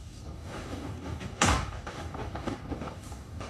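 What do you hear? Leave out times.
Hands feeding an antenna cable through an opening in a car's inner fender and body panel: faint, irregular scraping and rustling with scattered sharp clicks and knocks.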